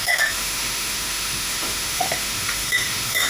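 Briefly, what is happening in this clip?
Yogurt-marinated chicken sizzling in hot oil in a nonstick frying pan, with a steady frying hiss. A spoon and spatula click and scrape against the pan as the pieces go in and are stirred.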